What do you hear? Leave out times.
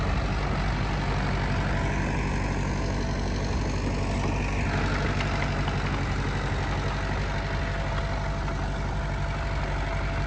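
Heavy earthmoving machine's diesel engine running steadily, with a deep engine hum throughout. A faint whine comes and goes over it, and there is a single short knock past the two-thirds mark.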